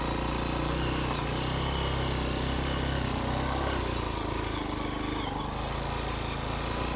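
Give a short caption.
Honda CRF230F's single-cylinder four-stroke engine running as the bike is ridden, its revs rising and falling with the throttle over rough ground.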